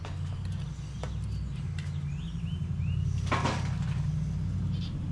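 Frying pan of bananas in caramel sauce being shaken on a small wood-fired stove, with one louder scrape or clatter of the pan about three and a half seconds in. Under it runs a steady low rumble.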